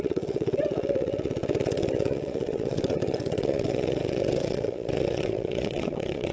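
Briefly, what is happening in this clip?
Go-kart's small engine with a loud aftermarket exhaust running hard while riding, its pitch rising and falling with the throttle.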